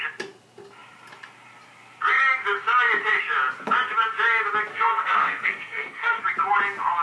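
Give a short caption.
A man's voice played back acoustically from a freshly cut, lead-free black wax cylinder on an Edison electric cylinder phonograph, through a Model C reproducer and a witch's hat horn. It sounds thin and telephone-like, cut off at the top and bottom.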